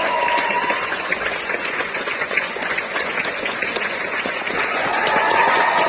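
Theatre audience applauding a curtain call: dense, sustained clapping from a full house, with a few faint held tones above it at the start and again near the end.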